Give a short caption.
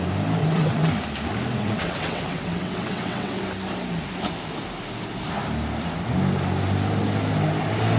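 Jet ski engine revving up and down as it carves repeated tight turns, its pitch rising and falling again and again.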